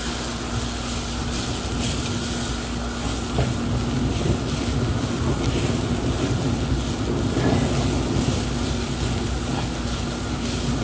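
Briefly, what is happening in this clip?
Cauliflower rice sizzling in a nonstick frying pan while a wooden spatula stirs and scrapes it around the pan, over a steady hum.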